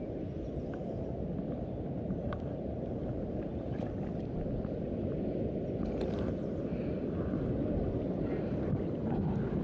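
Steady low rush of the river current flowing below the dam, mixed with wind on the microphone, with a few faint clicks.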